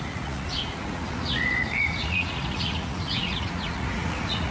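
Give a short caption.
Small birds chirping.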